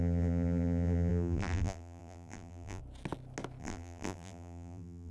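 An engine running steadily, winding down in pitch and stopping about one and a half seconds in, followed by a handful of sharp clicks and knocks.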